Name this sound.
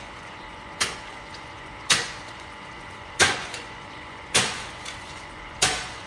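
knocking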